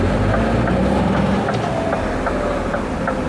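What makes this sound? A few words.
turn signal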